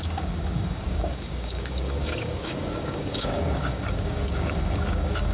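Close-up chewing and mouth sounds of a person eating cheese fries, with small scattered clicks, over a steady low rumble of passing traffic.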